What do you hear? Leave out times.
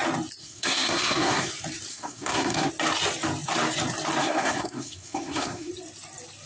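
Metal spoon stirring and scraping through thick brinjal masala curry in a metal pan, in irregular strokes with sharp clinks of metal on metal.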